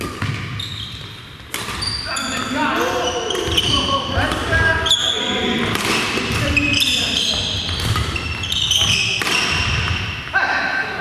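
Badminton play on a wooden gym court: repeated sharp racket hits on shuttlecocks, shoes squeaking on the floor and players' voices calling out.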